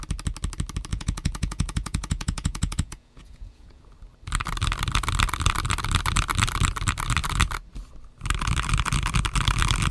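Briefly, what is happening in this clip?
Fast typing on a stock, unmodified GAS67 mechanical keyboard fitted with Akko Starfish switches and Terra PBT dye-sub keycaps.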